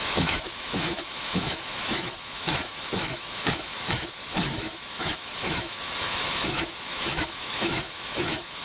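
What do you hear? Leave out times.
A table saw with a dado stack runs and cuts small wood pieces one after another.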